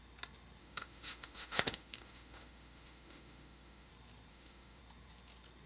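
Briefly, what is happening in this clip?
Scissors cutting paper.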